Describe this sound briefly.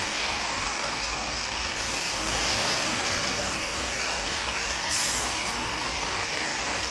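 Fire truck's diesel engine running steadily just after starting, loud.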